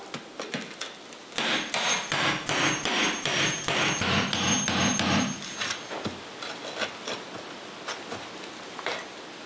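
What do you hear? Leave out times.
Claw hammer striking a steel chisel that cuts into a dried clay-and-straw mud wall. A few light taps.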